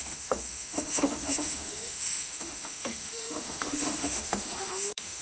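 Sliced onions sizzling in oil in a nonstick frying pan, stirred with a plastic slotted spatula that scrapes and taps against the pan again and again.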